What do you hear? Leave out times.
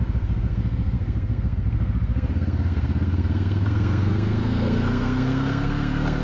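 QJ Motor SRT 700's parallel-twin engine accelerating away, its note rising through the gears with two upshifts.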